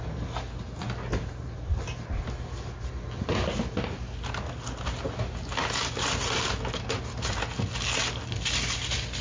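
Crinkly toy-packaging wrappers being handled and torn open by hand: scattered crinkles and rips, one louder rip about three seconds in, growing busier in the second half.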